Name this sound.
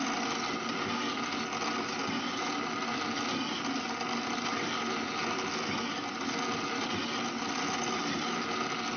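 film projector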